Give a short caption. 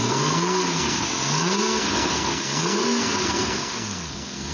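Porsche Boxster S (981) 3.4-litre flat-six revved repeatedly while standing still, through a Capristo valved aftermarket exhaust.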